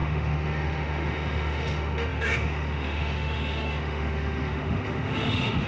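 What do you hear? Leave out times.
Road traffic.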